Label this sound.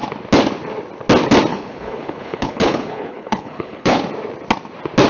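fireworks cake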